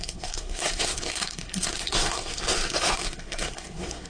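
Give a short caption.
A foil trading-card pack being torn open.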